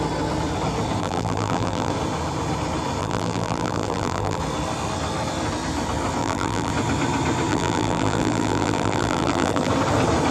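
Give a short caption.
Custard machine's refrigeration compressor running steadily, a constant mechanical hum, with suction pressure low and discharge temperature high: the system is short on performance, with a bubbling sight glass.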